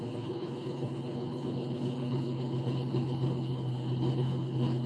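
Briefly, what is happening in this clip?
2012 Dodge Charger's 3.6-litre V6 running steadily at idle through a Flowmaster 40 series exhaust, a deep even drone from the tailpipes.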